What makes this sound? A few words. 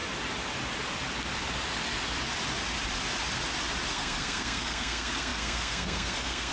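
rain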